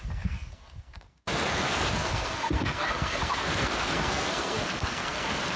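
Small waves washing onto a lake beach with wind buffeting the microphone, starting abruptly a little under one and a half seconds in after a brief quieter stretch. A single sharp thump about two and a half seconds in.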